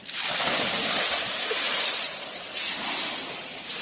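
Two people falling together into a swimming pool: a loud splash about a third of a second in, then water churning and splashing around them as they move about at the surface, easing off slightly after about two seconds.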